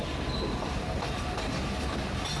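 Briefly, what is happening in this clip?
Alishan Forest Railway narrow-gauge train running slowly, heard from on board: a steady rumble with wheels clacking over rail joints.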